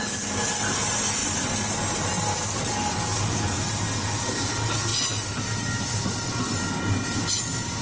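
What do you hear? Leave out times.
Amtrak passenger train led by a Siemens SC-44 Charger diesel locomotive rolling past close by.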